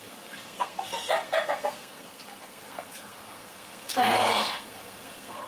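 A woman sneezes once, loudly, about three and a half seconds in. About half a second in there is a short run of brief, irregular sounds.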